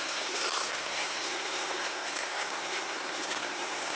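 Light rain falling: a steady hiss with a few scattered taps and clicks.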